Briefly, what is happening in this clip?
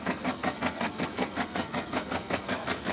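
High-speed die-cutting punching machine with an inline printer running at production speed.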